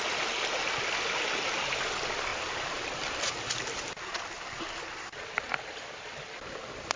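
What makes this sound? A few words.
stream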